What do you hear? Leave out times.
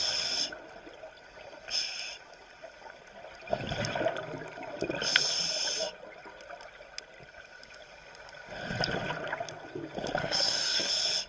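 Scuba diver breathing through a regulator, heard underwater through the camera housing.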